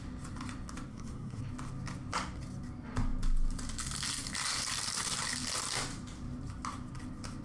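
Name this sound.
card pack wrapper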